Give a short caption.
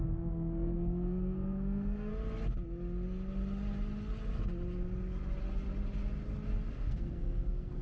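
McLaren 600LT Spyder's twin-turbo V8 pulling hard on track.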